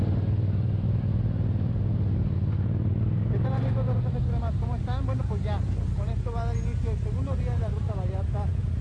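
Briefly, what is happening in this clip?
Several off-road side-by-side UTV engines idling in a loud, steady low drone, with voices chattering over them.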